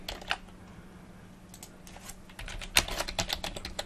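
Computer keyboard being typed on: a few scattered keystrokes, then a quicker run of them in the last second or so.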